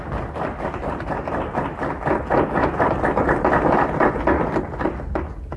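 Audience applauding: a dense patter of many claps that dies away about four and a half seconds in.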